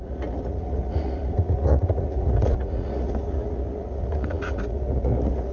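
A steady mechanical hum over a low rumble, with a few short clicks as hands work among the wiring.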